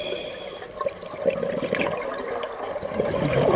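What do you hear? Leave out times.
Scuba diver breathing through a regulator underwater: three short hissing inhales, with long bubbling, gurgling exhales between them.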